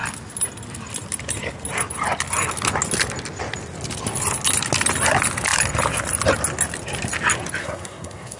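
A dog shaking and tugging a rope toy in the dirt: metal collar tags jingling and paws scuffling, with a sharp click about four and a half seconds in.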